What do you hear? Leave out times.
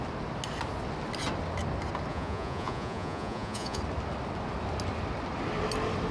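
Chopsticks clicking and tapping against a metal cooking pot and bowl as boiled noodles are lifted and dropped into the bowl: a scattering of light, sharp clicks over a steady hiss.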